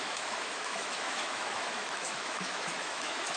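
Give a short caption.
River current running steadily.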